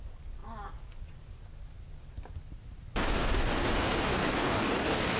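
A high-pitched insect chorus shrilling with a rapid, even pulse. About two and a half seconds in it cuts off abruptly to loud, rushing storm wind buffeting the microphone.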